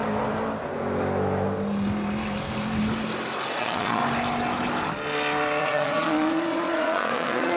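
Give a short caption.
Several GT race cars' engines accelerating hard, one after another. The pitch climbs and drops back at each upshift, and the overlapping engine notes of different cars run on without a break.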